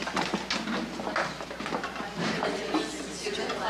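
An audience getting to its feet in an auditorium: scattered knocks and clacks of seats and shuffling, with a low murmur of voices and one sharper clack about one and a half seconds in.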